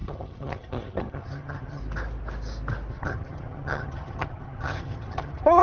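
Footsteps on a hard floor for about the first second, then a steady low hum with scattered light taps. A short, loud voiced call comes near the end.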